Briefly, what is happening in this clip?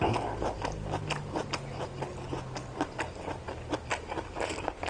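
A person eating close to the microphone: chewing with many sharp, irregular crunchy bites.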